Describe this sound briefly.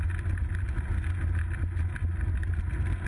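Steady, loud low rumble and wind noise from a seat-post-mounted action camera on a moving bicycle: wind on the microphone and road vibration from the paved path.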